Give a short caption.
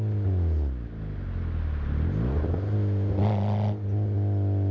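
Peugeot 206 exhaust heard at the tailpipe under way: the engine's note climbs as it accelerates and drops away when the throttle is lifted, over and over.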